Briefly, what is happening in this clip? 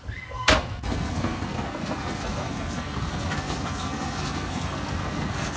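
Diesel engines of bulldozers and dump trucks running under load, a steady low rumble.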